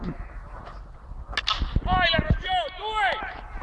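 A baseball bat hitting a pitched ball: one sharp crack about one and a half seconds in, followed right away by players shouting.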